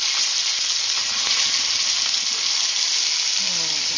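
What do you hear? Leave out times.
Whole masala-coated fish sizzling steadily in oil on a flat dosa griddle.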